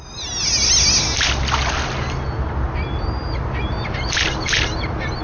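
Outdoor ambience: a steady low rumble with birds calling over it. A wavering high call comes near the start, and several short harsh calls and chirps follow.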